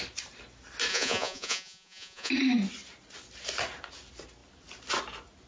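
Small jewellery boxes and plastic packaging being handled: several short rustles and clicks, with a sharp click near the end. A brief low vocal sound, falling in pitch, comes about halfway through and is the loudest thing.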